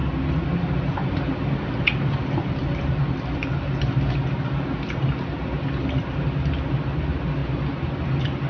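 Eating by hand: soft, wet mouth and hand noises with a few faint clicks, the sharpest about two seconds in, over a steady low hum.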